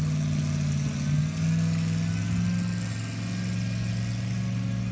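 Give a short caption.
1959 Chevrolet fire truck's engine running steadily.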